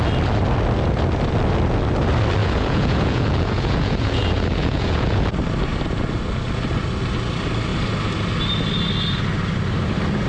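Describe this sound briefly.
Motorcycle under way, its engine running with a note that climbs slightly and holds, under a heavy rush of wind.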